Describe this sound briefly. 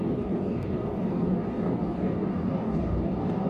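Airbus A320 jet engines and airflow heard from inside the passenger cabin.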